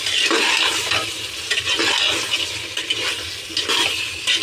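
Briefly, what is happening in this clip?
Spiced mutton and masala sizzling as they fry in an open aluminium pressure cooker.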